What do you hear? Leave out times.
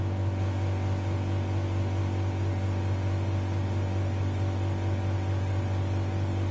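Air conditioner running: a steady low hum with several faint, even tones above it, unchanging throughout.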